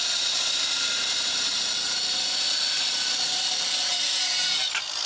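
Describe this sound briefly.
WESCO 20V cordless mini circular saw running at full speed, its blade cutting into a block of wood: a steady whine over the hiss of the cut.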